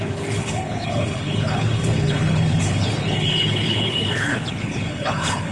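Chickens clucking faintly now and then, with small birds chirping and a steady low background hum.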